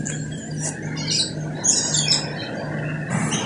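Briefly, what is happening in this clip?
Small birds chirping and twittering in the trees, in many short high calls scattered throughout, over a faint steady low hum.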